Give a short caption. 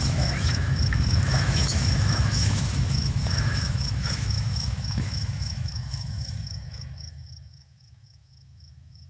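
A cricket chirping in a steady, even pulse over a low rumble, with a few faint rustles of dry grass.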